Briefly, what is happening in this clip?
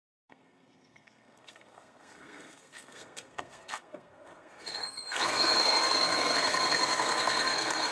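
DeWalt 18-volt cordless drill boring a spade bit into a wooden board. A few faint handling clicks come first.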